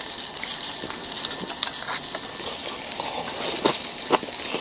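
A steady hiss from a charcoal hot pot boiling, with light clicks of chopsticks against a ceramic bowl as a piece of beef tripe is swirled in dipping sauce. Near the end come short chewing and mouth sounds as the tripe is eaten.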